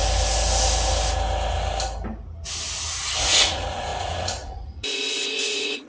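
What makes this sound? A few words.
airbrush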